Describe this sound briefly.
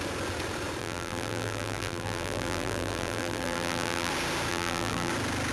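Trail motorcycle engine running under a rider, its note rising and falling with the throttle, with a steady rush of wind and rattle over the rough track.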